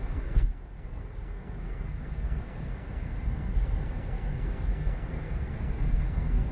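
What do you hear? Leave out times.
Car driving in city traffic.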